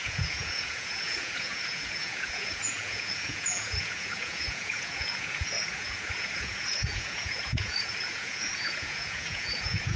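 Shallow stream flowing over a stony bed, a steady soft hiss of running water, with faint high chirps repeating throughout and a few low thumps, the loudest about seven and a half seconds in.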